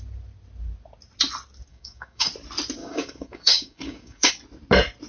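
Chip crunched while being eaten: a series of short, sharp crunches about a second apart.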